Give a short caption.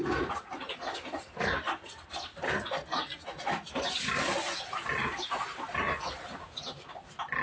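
Pigs grunting and squealing in their pens, many short irregular calls one after another, with short knocks mixed in.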